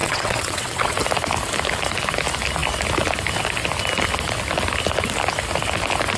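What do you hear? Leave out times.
Steady rain falling on the creek: a dense, even patter of many small drops.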